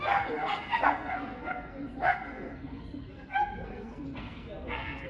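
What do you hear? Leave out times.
A dog barking and yipping over and over in short, quick calls while running an agility course.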